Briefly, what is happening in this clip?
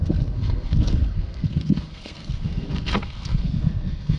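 Heavy maple log being worked off a pickup's tailgate and levered over gravel with a cant hook: a series of loud wooden thuds and knocks.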